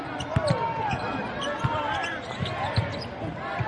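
Basketball dribbled on a hardwood court, a thump about every half second, with sneakers squeaking on the floor between the bounces.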